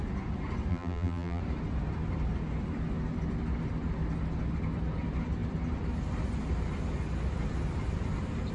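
Intercity bus's engine running steadily at cruising speed, a continuous low rumble mixed with road noise, heard inside the driver's cab.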